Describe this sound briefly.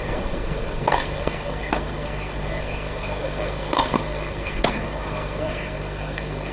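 Tennis balls struck back and forth with racquets in a warm-up rally.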